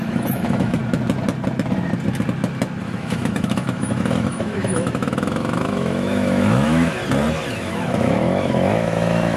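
Trials motorcycle engine running at low revs with a quick, even beat while the bike crawls over the ground. From about five and a half seconds in it is revved up and down several times.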